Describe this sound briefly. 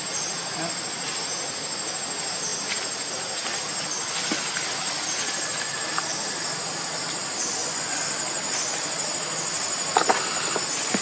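Steady, high-pitched chorus of forest insects, with a few faint clicks.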